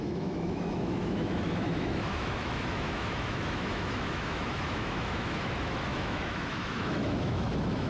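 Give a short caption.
F/A-18 Super Hornet's twin jet engines running on a carrier catapult.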